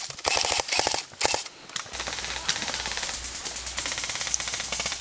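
Airsoft electric rifles firing on full auto: a few short rattling bursts in the first second and a half, then one long continuous burst.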